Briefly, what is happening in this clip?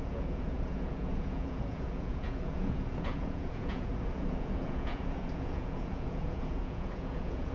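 Seibu 6000 series electric train running between stations, heard from inside the car: a steady rumble of wheels on rail with faint steady tones from the running gear and a few sharp clicks.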